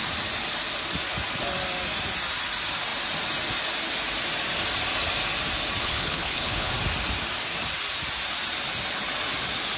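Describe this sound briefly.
Steam locomotive hissing steadily as it blows steam out low across the tracks and draws slowly in.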